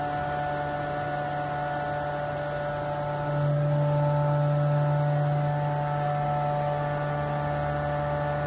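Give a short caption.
CNC copy shaper's cutter spindle motors running at steady speed, a steady multi-tone whine over a low hum.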